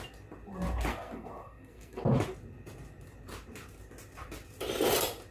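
Kitchen handling noises: a few light knocks and clatters of objects being set down and picked up, the loudest a sharp knock a little over one and a half seconds in, and a short rustling scrape about four and a half seconds in.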